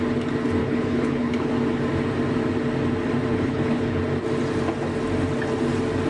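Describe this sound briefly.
Blended spice paste frying in hot oil in a pan, a dense steady sizzle over a steady mechanical hum.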